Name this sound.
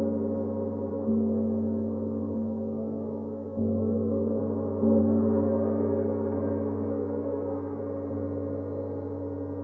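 gong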